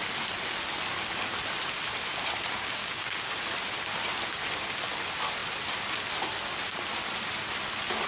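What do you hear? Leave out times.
Steady rain falling on a surface, an even hiss with scattered crisp drop ticks.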